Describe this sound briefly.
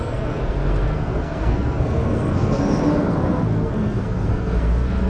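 Steady low outdoor rumble: background noise of traffic and air on the microphone, with no distinct event.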